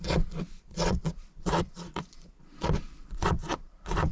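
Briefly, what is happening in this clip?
Knife chopping a red bell pepper on a plastic cooler lid.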